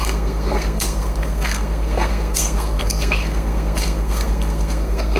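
Close-miked chewing of juicy mango flesh: irregular wet squishing and smacking mouth clicks, with one sharper click about two and a half seconds in. A steady low hum runs underneath.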